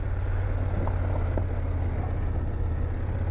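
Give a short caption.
BMW F850GS parallel-twin engine pulling at low road speed.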